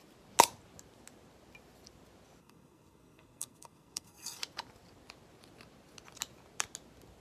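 Sharp metal clicks and clacks of a pink-handled butterfly knife being flipped open and shut by hand, loudest about half a second in, then irregular clicks later on.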